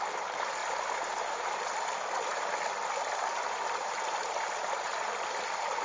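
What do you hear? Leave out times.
Small stream splashing down a little cascade over stones, a steady, even rush of water.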